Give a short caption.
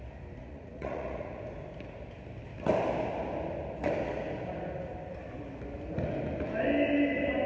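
Badminton rackets striking a shuttlecock during a rally.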